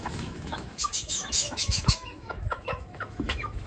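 Chickens clucking softly while they feed, with a run of short sharp ticks about a second in.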